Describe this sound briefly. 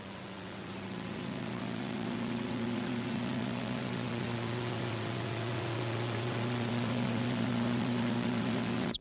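Videotape audio hiss with a steady low electrical hum, from a stretch of tape with no programme sound.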